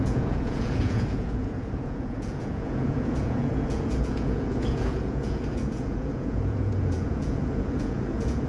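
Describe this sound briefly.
Inside a Solaris Urbino 12 hybrid city bus under way: a steady low rumble of drivetrain and road noise.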